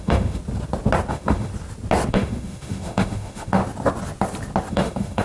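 Chalk writing on a blackboard: an irregular run of sharp taps and short scratchy strokes, a few each second.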